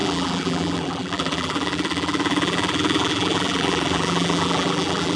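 Small engine running steadily with a fast chugging rhythm, dipping briefly about a second in.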